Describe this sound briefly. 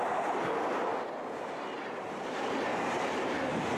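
SBB Re 460 electric locomotive and its coaches passing at speed: a loud rush of wheels on rails.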